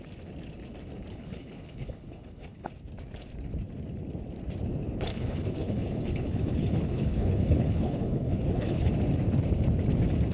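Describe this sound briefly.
Downhill mountain bike ride heard from a helmet camera.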